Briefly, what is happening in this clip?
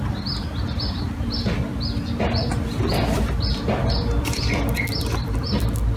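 Outdoor bird chirping.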